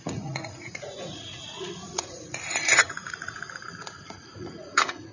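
Small steel lid put on a miniature metal pan over a wood fire: a loud clank about two and a half seconds in that rings on for a moment, with lighter metal clinks before and after it.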